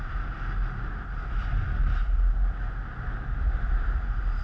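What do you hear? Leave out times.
Penny board wheels rolling fast down asphalt, with heavy wind rushing over the microphone.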